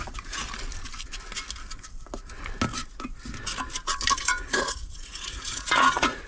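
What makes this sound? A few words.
tin can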